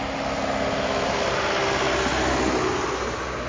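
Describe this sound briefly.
Airbus A320-211 jet engines running steadily at taxi power.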